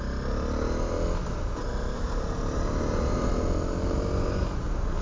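Honda CRF trail bike's engine pulling through the gears, its pitch climbing in each gear and dropping at upshifts about one and a half and four and a half seconds in, over a steady wind rush.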